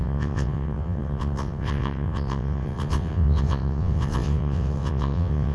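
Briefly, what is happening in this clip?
Datakom D300 generator controller's keypad buttons clicking under a finger, about two dozen short clicks at an uneven pace as the programming menu is scrolled, over a low steady hum.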